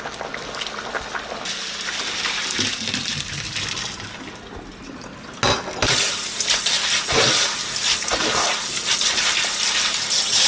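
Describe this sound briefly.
A pot of boiled flat glass noodles is poured into a metal strainer in the sink.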